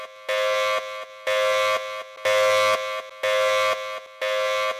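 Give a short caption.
Federal Signal Thunderbolt rotating outdoor warning siren sounding the pulse signal.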